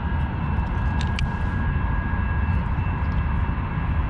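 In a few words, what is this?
fish handling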